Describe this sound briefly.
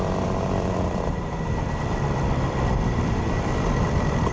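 Rotax Max 125cc two-stroke kart engine heard from on board, running at a steady pitch with wind noise.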